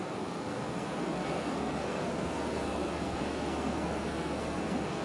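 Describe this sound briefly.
Steady rumble of jet aircraft engines on the airfield, muffled by terminal glass.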